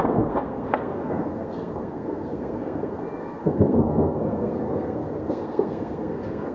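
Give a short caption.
Fireworks display: aerial shells bursting in a continuous string of booms and crackle that run into one another.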